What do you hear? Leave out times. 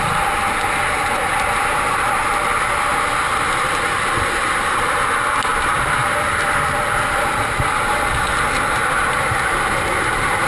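Steady underwater hiss picked up by a diving camera, with a few faint knocks.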